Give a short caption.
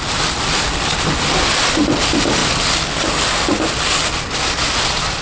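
Julienned zucchini frying in oil in a pan, a steady sizzle, with knocks and scraping from a wooden spatula stirring it.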